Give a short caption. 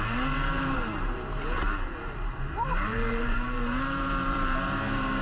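Snowmobile engine revving up and down in quick throttle swings.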